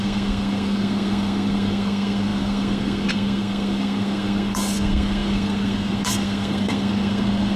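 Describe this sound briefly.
Scattered clinks and knocks of metal kitchenware: a stainless steel mixing bowl, a metal ring mould set down on a ceramic plate, and a spoon working salad out of the bowl.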